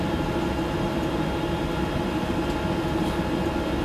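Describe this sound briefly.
Steady hum of the space station's cabin ventilation and equipment, holding several fixed tones.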